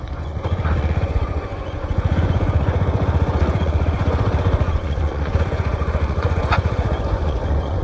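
Small motorcycle engine running as the bike is ridden along a rough dirt track, with a steady exhaust beat that gets louder about two seconds in as the throttle opens.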